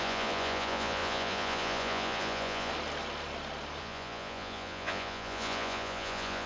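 Steady rushing background noise of a working kitchen, with a light tap about five seconds in.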